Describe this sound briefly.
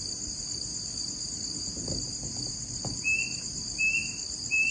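Night chorus of crickets, a steady high drone.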